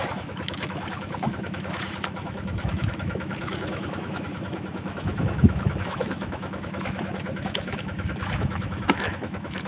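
A small engine running steadily with a fast, even low pulse. There are a few sharp knocks, and a louder thump about five and a half seconds in.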